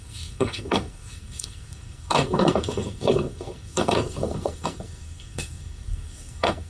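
Hard plastic dollhouse furniture clicking and clattering against the plastic floors and walls of a Fisher-Price dollhouse as pieces are handled and set in place. The light knocks come irregularly, with two busier bursts of rattling about two and a half and four seconds in.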